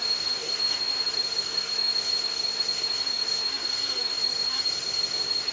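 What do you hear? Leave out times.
Cessna 172 Skyhawk's piston engine and propeller running steadily in flight, heard inside the cabin, with a steady high-pitched whine over the drone.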